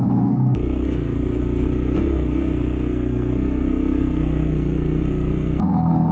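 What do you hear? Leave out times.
Motorcycle engine running steadily under load, its sound shifting abruptly several times.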